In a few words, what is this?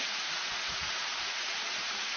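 river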